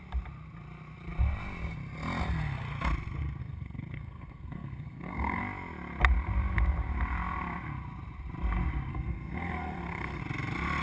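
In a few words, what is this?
dirt bike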